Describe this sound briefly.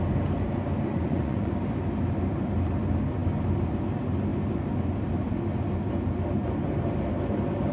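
Steady engine and road rumble of a moving car, heard from inside the cabin.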